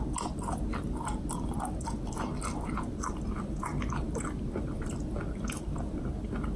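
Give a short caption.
A person chewing food.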